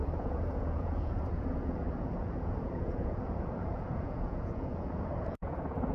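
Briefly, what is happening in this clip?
Helicopter's rotor and engine noise heard from a distance as a steady low drone while it makes a water-bucket drop on a wildfire.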